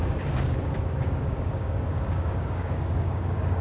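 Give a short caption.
Volvo B7TL double-decker bus's engine running steadily under way, heard from inside the lower deck over tyre and road noise.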